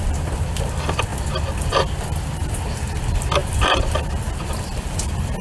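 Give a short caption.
Rain dripping and pattering in scattered drops over a low steady rumble.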